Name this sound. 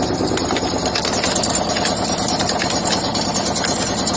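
nail making machine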